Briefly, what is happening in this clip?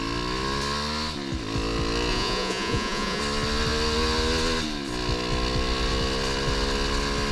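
Bored-up 2017 Kawasaki D-Tracker, its single-cylinder engine enlarged to 170cc with a 63 mm kit and a PWK28 carburettor, running through a GP7 Ballistic exhaust. The bike accelerates through the gears.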